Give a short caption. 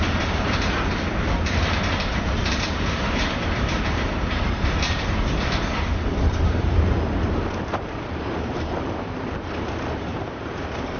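Steady deep rumble with a rushing noise, heard on board a ferry.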